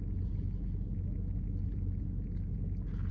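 Steady low rumble of a parked car running, heard inside the cabin.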